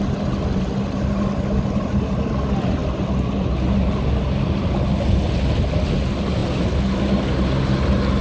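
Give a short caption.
Outboard motor running at a steady speed, pushing the boat along.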